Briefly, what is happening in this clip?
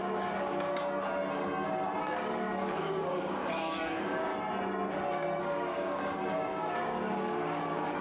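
Change ringing on a restored ring of church bells, heard from the ringing chamber below the belfry: a continuous, even stream of overlapping bell strikes as the bells swing full circle in turn.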